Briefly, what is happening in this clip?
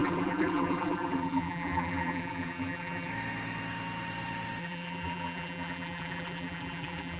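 Heavy truck's Caterpillar diesel engine running and driving the hydraulics of a tire manipulator as its arms and clamp are raised. Steady whining tones shift in pitch several times as different functions are worked.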